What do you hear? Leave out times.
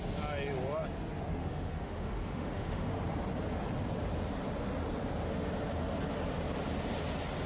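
Steady road and tyre noise of a car driving through a road tunnel, heard from inside the car.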